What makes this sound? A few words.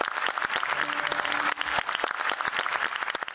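audience applause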